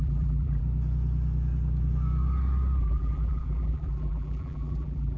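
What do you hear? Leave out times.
A pickup truck's engine heard from inside the cab while driving: a deep, steady rumble.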